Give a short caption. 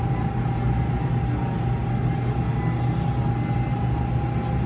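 Steady hum of operating-room equipment: a constant low drone with one unwavering high-pitched tone over it. There are a few faint clicks.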